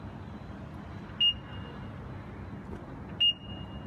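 Pedestrian crossing push-button unit beeping: a short, high beep with a brief ringing tail every two seconds, twice here, the second louder. It is the crossing's audible signal while the unit shows WAIT.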